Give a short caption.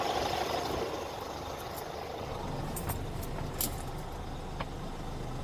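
Scania G400 truck's six-cylinder diesel engine idling steadily, heard from inside the cab as a low, even hum.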